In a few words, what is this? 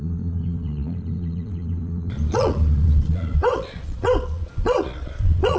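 dog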